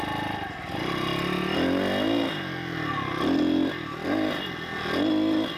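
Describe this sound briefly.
YX 160cc single-cylinder four-stroke pit bike engine running under way, its pitch climbing and dropping over and over as the throttle is worked. It is reluctant to pick up on the throttle, which the rider puts down to the carb being out of adjustment.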